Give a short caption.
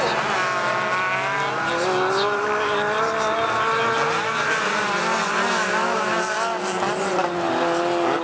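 Several small-engined touring cars of up to 1600 cc racing on a dirt autocross track, their engines revving up and down through the corners with several engine notes overlapping.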